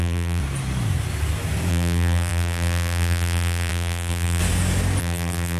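Road traffic going by: a vehicle engine's low drone rising and falling in pitch, with road hiss swelling midway. Near the end, a quick run of five or six very high, short chirps.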